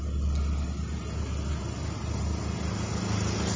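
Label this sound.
engine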